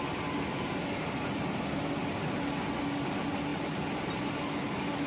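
Row of pellet mill presses running: a loud, steady industrial noise with a constant hum under it.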